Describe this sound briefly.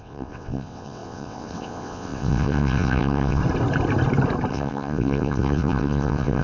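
Scuba regulator breathing heard underwater.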